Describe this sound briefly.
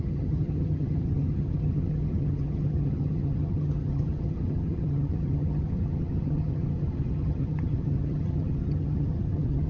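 Steady low rumble of an Airbus A320's engines and airflow heard inside the cabin.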